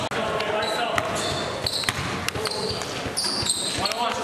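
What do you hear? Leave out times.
Live court sound of an indoor basketball game: players' voices calling out over repeated ball bounces, echoing in a large gym hall.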